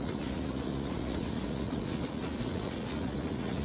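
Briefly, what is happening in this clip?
Steady low rumble of a helicopter's engine and rotors, heard from on board.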